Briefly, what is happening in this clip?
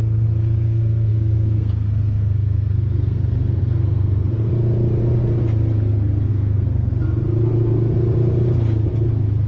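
Polaris RZR side-by-side engine running steadily at trail speed, heard from inside the cab.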